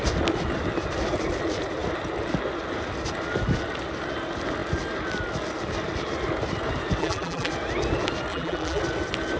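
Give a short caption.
Bicycle riding noise: steady wind rumble on the microphone over a constant hum from the rolling bike, with scattered small clicks and rattles.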